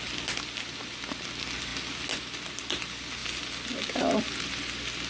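Sausage, hot dogs and onions sizzling steadily in a cast iron skillet under a heap of raw cabbage. A few sharp clicks cut through the sizzle, about half a second in and twice around two and a half seconds in, with a brief rustle near the end.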